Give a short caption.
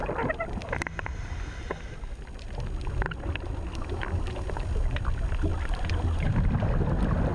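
Scuba regulator breathing underwater, heard through the camera housing.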